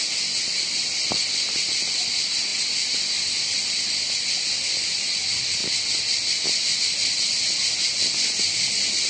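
Dense chorus of insects chirring, a steady high-pitched shrill with a fine fast pulse, with a few faint clicks.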